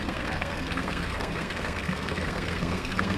Fontaine place de la république
Sarreguemines
Place de la république